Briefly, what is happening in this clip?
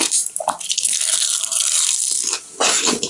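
Close-miked chewing of raw yellowtail sashimi wrapped in laver.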